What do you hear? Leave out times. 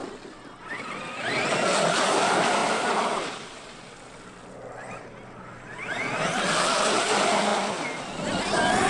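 Traxxas X-Maxx brushless electric RC monster truck driving in repeated bursts of throttle.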